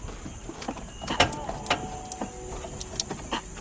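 Hand tools clicking and knocking on metal in a pickup's engine bay while a bolt is worked loose from the clutch master cylinder mount at the firewall. The clicks are irregular and scattered, with the sharpest knock about one and a half seconds in.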